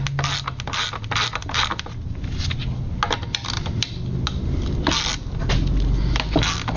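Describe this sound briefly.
Hand ratchet with a long socket extension clicking and clinking in an irregular series of short metallic clicks as the water pump housing bolts on an outboard gear case are worked loose.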